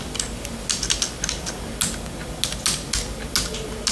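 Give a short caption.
Fingers typing on a laptop keyboard.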